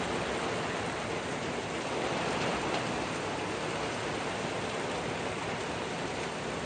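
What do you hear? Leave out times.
Steady rain falling on a wooden deck and the leaves of the surrounding woods during a thunderstorm, with a few sharper drops ticking nearby.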